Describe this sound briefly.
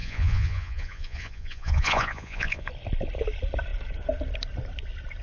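Water sloshing and splashing around a waterproof camera at the waterline, with muffled underwater rushing while it is submerged.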